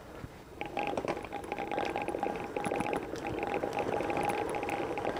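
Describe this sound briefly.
Romet bicycle getting under way.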